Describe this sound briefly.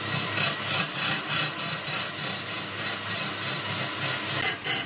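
A tool cutting or scraping wood in fast, evenly repeating rasping strokes.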